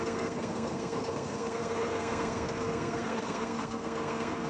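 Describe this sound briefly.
Motorboat engine running steadily with a constant hum, over an even rush of noise from the boat moving through the water.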